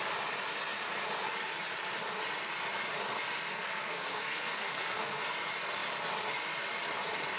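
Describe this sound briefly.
Turbocharged straight-six of a Chevrolet Caravan running steadily at high revs with the rear tyres spinning in a long burnout.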